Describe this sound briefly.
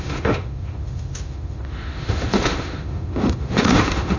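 Cardboard packaging and plastic foam wrap being handled and pulled apart.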